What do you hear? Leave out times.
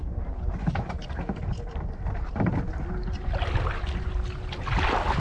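Water moving around the camera while spearfishing.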